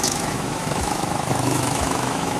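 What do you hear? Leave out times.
Steady street traffic noise: vehicles and motorbikes passing on a road.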